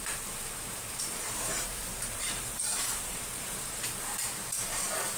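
Slotted metal spatula scraping and knocking against a black kadai as capsicum and onions are stir-fried, in irregular strokes, the loudest about two and a half and four and a half seconds in, over a faint sizzle.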